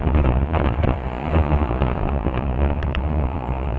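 Steady road and engine noise of a moving car, heard from inside, with wind buffeting the microphone.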